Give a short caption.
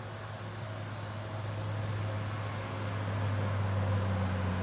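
Steady, high-pitched chorus of crickets.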